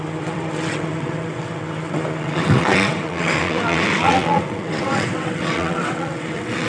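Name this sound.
machine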